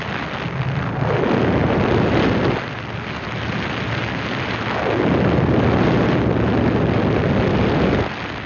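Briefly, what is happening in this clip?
On-board noise of a low-flying aircraft.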